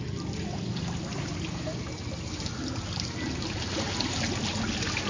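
Steady trickling and running water in a flooded creek, with small splashes and drips.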